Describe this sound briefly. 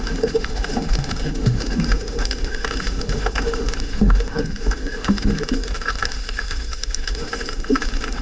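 Underwater sound picked up through a camera's waterproof housing.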